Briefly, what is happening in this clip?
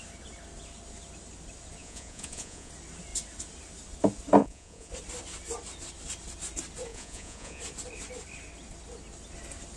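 A silicone pastry brush dabs egg wash onto raw bread dough with soft brushing sounds and a few sharp clicks and taps.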